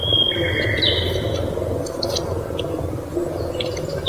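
Calling insects and frogs in the surrounding fields. A high, steady chirring note shifts pitch twice in the first second and a half, and a raspy pulsed call starts near the end, over a continuous low pulsing chorus.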